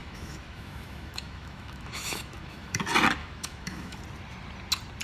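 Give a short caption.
Close-miked eating.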